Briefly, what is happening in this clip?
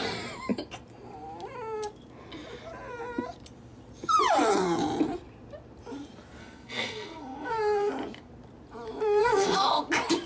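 A pet's drawn-out, wavering vocal calls, repeated about half a dozen times.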